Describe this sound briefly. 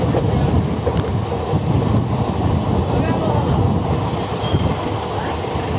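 Steady rumble of a moving passenger train heard from on board, the wheels running along the rails.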